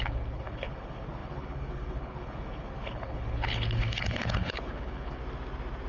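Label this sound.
plastic crushing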